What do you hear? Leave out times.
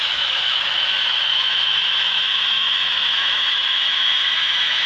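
HO-scale model coal train running on the layout: a steady rushing hiss of many small metal wheels rolling on the rails.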